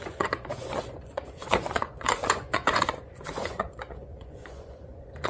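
Black cap on a Lux Guardian Angel air purifier's lid being twisted into place by hand, making a run of short clicks and scrapes for the first three seconds or so, then one more click near the end as it seats snug.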